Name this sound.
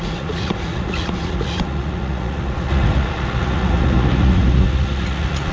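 hammer drill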